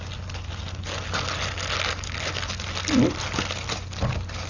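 Packaging crinkling and rustling as a jewelry piece is handled and unwrapped, in many small irregular crackles. A brief voice sound comes about three seconds in.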